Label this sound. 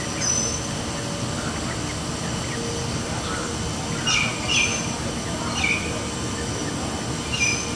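turkey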